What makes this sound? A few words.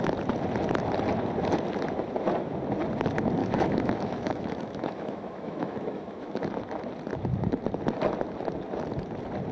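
wind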